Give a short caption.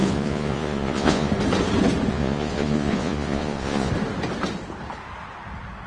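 Slow freight train passing with its diesel locomotives, the wheels clicking and clacking irregularly over rail joints and yard switches over a steady rumble.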